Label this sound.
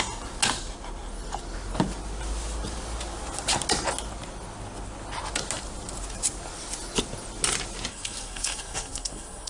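power screwdriver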